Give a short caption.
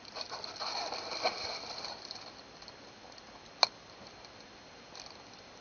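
Plastic film on a diamond painting canvas crinkling and rustling as the canvas is handled and opened out, with a few sharp clicks.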